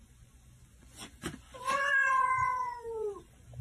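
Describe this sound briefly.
Domestic cat meowing.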